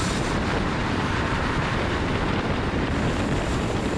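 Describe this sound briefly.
Wind rushing hard over the microphone of a camera on a racing bicycle descending at around 40 to 50 mph. It makes a loud, steady rush with a deep rumble, and the hiss grows and fades several times as the speed and the angle into the wind change.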